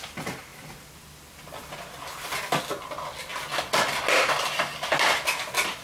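Cardboard and plastic cosmetics packaging being handled and opened by hand: rustling and crinkling from about two seconds in, with a few sharp clicks and taps.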